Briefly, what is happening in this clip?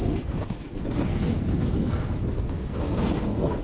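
Strong wind buffeting the microphone in a loud, steady rush with irregular surges, from moving fast downhill on skis through snow.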